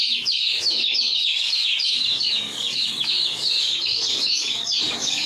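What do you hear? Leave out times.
A brooder full of Kadaknath chicks peeping constantly, many quick, high chirps overlapping into one dense chorus.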